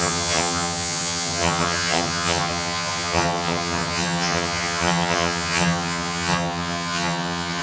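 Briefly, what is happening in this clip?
DR class 03 steam locomotive 03 2155-4 starting away.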